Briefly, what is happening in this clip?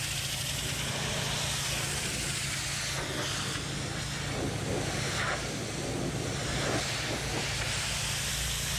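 Pressure washer blasting a high-pressure water jet against a brick wall: a steady, loud spray hiss over the machine's low, even hum.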